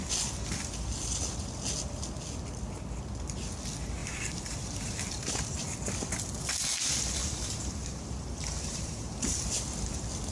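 Dry wood and leaves rustling and scraping as a person hangs from and pulls down a fallen dead tree trunk caught among standing trees. There is one loud crackling scrape about seven seconds in.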